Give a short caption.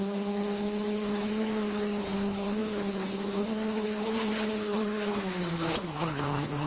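FPV quadcopter's electric motors and propellers running in a steady buzzing hum while it hovers.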